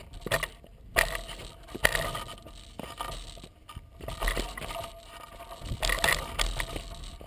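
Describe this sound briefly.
Irregular knocks, clicks and rattles as a 36-inch Coker unicycle's knobby tyre rolls down a rocky dirt trail, heard through the frame-mounted camera, over a rough rumble.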